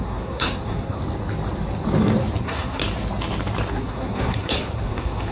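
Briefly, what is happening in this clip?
Thick pork-blood stew (dinuguan) simmering in a steel wok, its bubbles popping and dripping.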